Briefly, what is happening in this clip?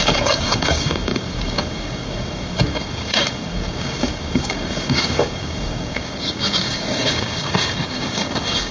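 Pokémon trading cards being handled.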